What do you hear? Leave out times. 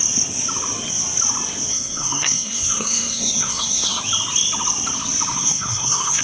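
Rural outdoor ambience: a steady, high insect drone of crickets.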